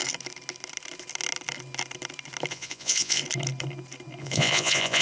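Light clicks and faint scraping of small metal lock pins and springs being moved about in a plastic parts tray by hand with a slim tool. The clicks are scattered, with a denser run about three seconds in and again near the end.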